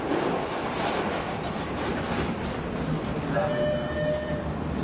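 The 1883 Couillet steam locomotive FNM 200.05 running, heard from its footplate as a steady rushing rattle of the moving engine, with a short steady high tone about three and a half seconds in.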